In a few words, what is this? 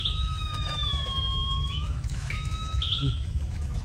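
animal call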